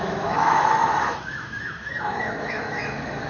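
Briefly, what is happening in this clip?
Pit bull vocalizing at a gate.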